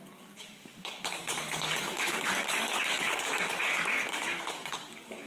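Audience applauding: many hands clapping start about half a second in, build up, and die away near the end.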